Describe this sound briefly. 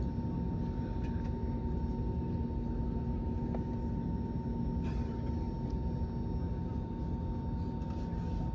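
Steady cabin drone of an Airbus A320-family airliner idling on the ground: low rumble of the idling jet engines and air system with a constant hum, and a few faint clicks.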